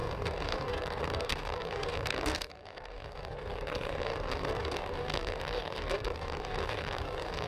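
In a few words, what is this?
bicycle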